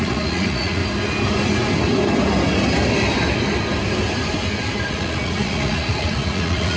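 Coal freight train rolling past: a steady, continuous sound of wheels and cars on the rails, growing a little louder near the middle.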